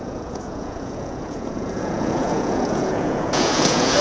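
Steady rumble and hiss of a large hall full of visitors. It sounds muffled at first, then turns abruptly brighter and fuller about three and a half seconds in.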